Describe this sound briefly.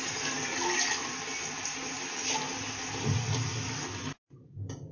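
A slotted metal spoon stirring and scraping soya chaap through thick masala in a metal kadhai, with a steady sizzle as a little just-added water cooks into the hot masala.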